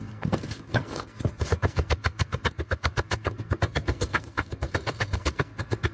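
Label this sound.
wood chopping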